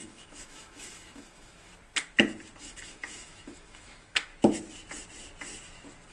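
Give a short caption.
Wooden rolling pin rolling dough thin on a floured work surface: soft rubbing strokes.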